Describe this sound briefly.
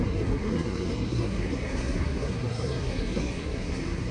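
Long CN intermodal freight train rolling past close by: a loud, steady rumble of steel wheels on the rails.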